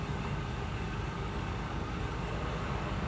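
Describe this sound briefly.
Interior running sound of a Mitsubishi Fuso Aero King double-decker bus's V8 diesel engine, heard from the upper deck.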